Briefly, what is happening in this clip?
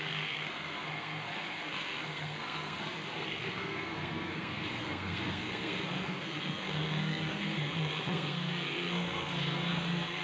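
Cordless electric dog clipper buzzing steadily as it shears through a long-haired dog's coat.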